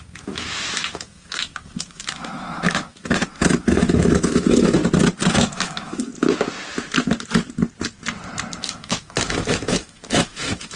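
Hands handling and turning a cardboard box wrapped in tape: scattered scuffs, taps and crinkles of tape and cardboard, with a busier stretch of rustling about three and a half to five and a half seconds in.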